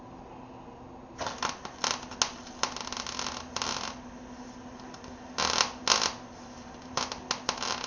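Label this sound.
arc welder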